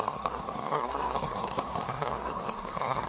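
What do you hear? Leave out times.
Floating Airhead AHF-300 aeration pump running in water.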